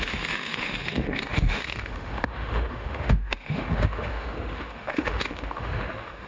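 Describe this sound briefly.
Whitewater rapids rushing and splashing over a kayak's bow and the camera mounted on it, with sharp slaps of water on top.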